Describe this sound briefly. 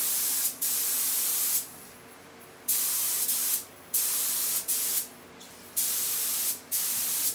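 Gravity-feed air spray gun hissing in repeated on-off bursts as the trigger is pulled for each pass of paint.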